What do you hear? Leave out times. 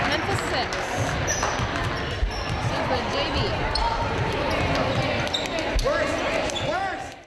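Basketball game noise in a school gym: a ball dribbling, shoes on the court, and the voices of players, coaches and spectators.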